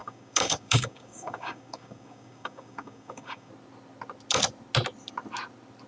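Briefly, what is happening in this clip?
Computer keyboard and mouse being used: sparse, light key taps and clicks.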